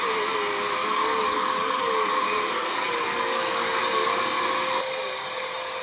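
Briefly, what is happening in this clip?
Bissell PowerForce Compact upright vacuum cleaner switched on and running over a rug.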